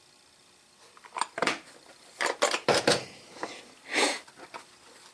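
Hinged plastic instrument cases being handled: a run of clicks and knocks as lids are snapped shut and opened and a case is set down. It starts about a second in and dies away near five seconds, with one short scrape in the middle of it.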